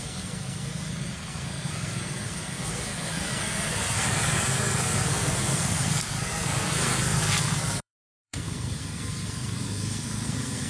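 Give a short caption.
Road traffic.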